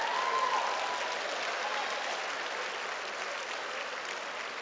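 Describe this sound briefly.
Audience applauding, faint and slowly dying away.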